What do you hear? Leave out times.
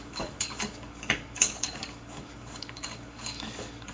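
Irregular small metallic clicks and clinks as a threaded coilover shock is turned by hand, its adjuster collar threading up the shock body and the steel spring and collars knocking lightly together. It takes up the slack in the spring.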